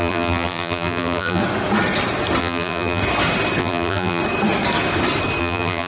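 Automatic soft tube filling and sealing machine running: a steady mechanical clatter with a faint steady high whine, broken by sharp clacks and knocks about once or twice a second as its stations cycle.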